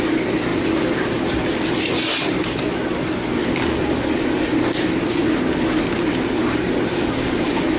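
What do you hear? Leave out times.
Filleting knife working a red sea bream on a plastic cutting board: scattered clicks and scrapes of the blade and of the fish being handled.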